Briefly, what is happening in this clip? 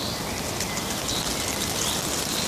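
Outdoor nature ambience.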